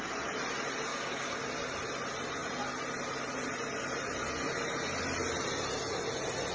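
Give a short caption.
Small combined rice mill running steadily while milling rice: a loud, even mechanical hum and whir.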